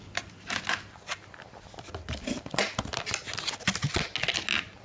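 Clear plastic blister tray crackling and small cutter pliers clicking as the pliers are worked out of the packaging: an irregular run of sharp clicks and rustles, the loudest near the end, then it stops.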